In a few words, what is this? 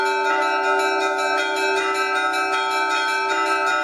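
church bell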